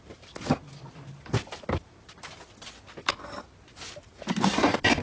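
Kitchenware being handled on a countertop: an air fryer basket pulled out and set down, and a plastic lid laid on the cooktop, giving scattered light knocks and clicks. There is one sharp click about three seconds in, and a brief rustling clatter near the end.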